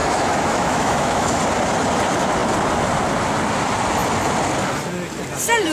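Steady, dense road traffic noise that stops abruptly about five seconds in, where the footage cuts.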